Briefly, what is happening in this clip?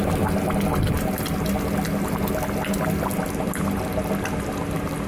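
Pork curry with potatoes bubbling and sizzling in a cooking pot: a steady watery hiss over a steady low hum.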